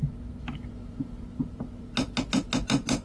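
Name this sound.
makeup brush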